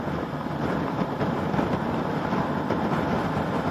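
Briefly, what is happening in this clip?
Steady wind rush over the camera microphone at cruising speed, mixed with the Honda CB1100RS's air-cooled inline-four engine running steadily and tyre noise from the road.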